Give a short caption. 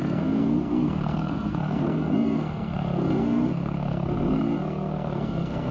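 Dirt bike engine running loud and close, revving up and down over and over as the bike is ridden along a rough sandy trail.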